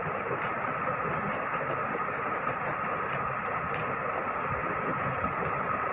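A steady machine-like hum with a faint whine runs throughout, over a few soft clicks and crinkles as a paper seed packet is cut open with scissors and opened.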